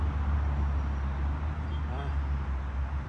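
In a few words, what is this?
vehicle engine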